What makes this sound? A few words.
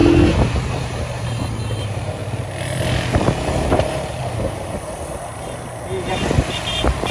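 road traffic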